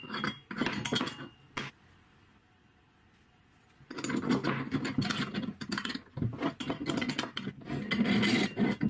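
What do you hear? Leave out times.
Steel workpieces being handled and fitted together by hand: a few sharp clinks, a short pause.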